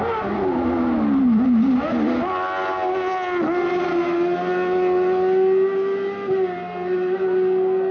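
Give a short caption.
Hill-climb race car engine revving hard.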